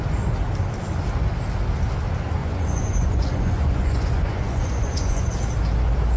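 Aldabra tortoises biting and chewing freshly cut grass, a scatter of small crisp tearing clicks, over a steady low rumble. A few short high bird chirps come in about two and a half and four and a half seconds in.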